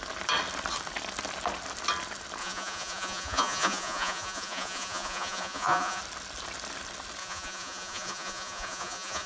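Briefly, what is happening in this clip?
Chicken adobo simmering in soy-vinegar sauce in a stainless steel pan, a steady low bubbling hiss, with a spoon stirring and knocking against the pan now and then.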